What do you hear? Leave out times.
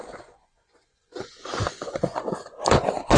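Cardboard box flaps being pulled and folded open by hand: scraping and rustling of cardboard in short bursts.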